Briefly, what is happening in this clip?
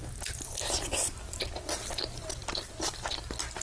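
Close-miked eating: chewing a mouthful of rice and curry, with many sharp crunchy and wet mouth clicks coming irregularly. A low hum sits underneath.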